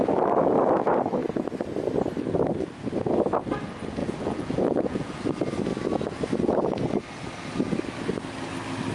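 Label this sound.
wind noise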